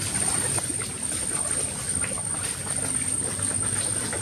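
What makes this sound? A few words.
ambient noise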